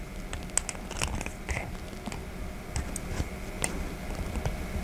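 Irregular small metallic clicks and scrapes of needle-nose pliers bending the crimp tabs of a 24BYJ48 geared stepper motor's metal casing to close it back up.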